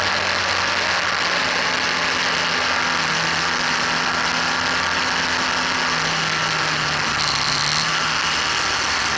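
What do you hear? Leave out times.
BMW R1200S's air/oil-cooled boxer-twin engine running hard on track, its pitch stepping and sliding up and down with throttle and gear changes through the corners. Heavy wind rush over the fairing-mounted microphone sits on top of the engine throughout.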